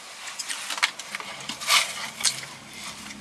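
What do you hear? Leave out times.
A woman eating a frosted sugar cookie in a car: light rustling and clicks of handling the cookie and its paper.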